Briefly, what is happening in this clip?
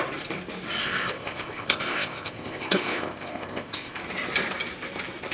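Steel spoon scraping and clinking against a steel kadai as vermicelli milk pudding (semai payesh) is stirred, in irregular scrapes and clicks.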